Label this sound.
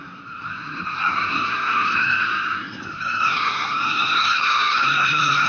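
tire squeal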